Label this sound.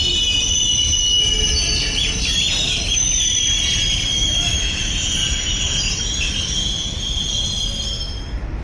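train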